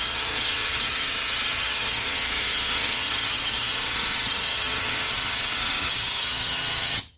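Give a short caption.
Makita brushless half-inch mid-range impact wrench hammering steadily as it drives a large lag screw into a wooden log.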